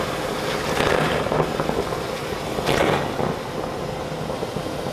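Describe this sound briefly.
Vacuum cleaner running with a steady hum as a clear plastic tube nozzle sucks raw eggs off a hard floor.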